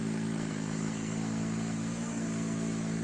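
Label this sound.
CPAP mask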